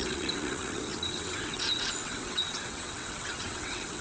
Hlohovec District Slovakia - vtáctvo pri váhu
Slovensko, European Union, March 2013